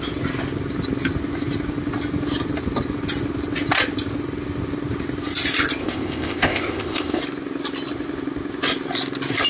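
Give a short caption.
Scattered metal clinks and knocks from used grass-trimmer engine heads being handled and checked.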